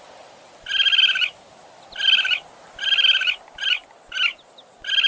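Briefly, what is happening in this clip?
Raccoon chittering.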